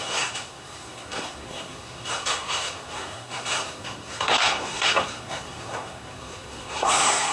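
Paper bags weighted with cans of tuna rustling and crinkling on the feet as the legs are lifted, with two sharp, loud crinkles about four and a half seconds in. Near the end a long, forceful breath is blown out through pursed lips from the effort.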